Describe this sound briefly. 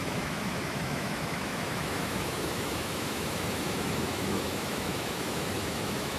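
Waterfall crashing into its plunge pool: a steady, loud rush of falling water whose level shifts slightly a few times.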